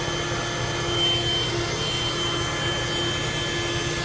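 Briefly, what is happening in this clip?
Handheld 12-volt car vacuum, a combination vacuum and air pump that plugs into the cigarette lighter, running steadily as it sucks debris off the van's carpet: a constant motor hum with a thin high whine above it.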